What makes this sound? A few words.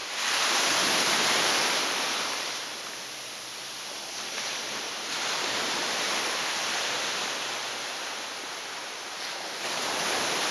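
surf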